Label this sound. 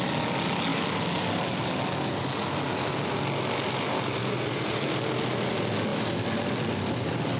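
race cars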